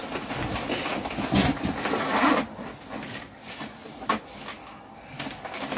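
Zipper of a fabric carry bag being worked open by hand, with scratchy rustling of the bag's fabric and one sharp click about four seconds in.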